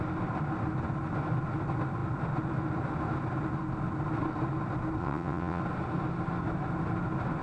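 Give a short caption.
Car engine and road noise heard inside the cabin while driving at a steady speed: an unchanging hum with a few constant tones.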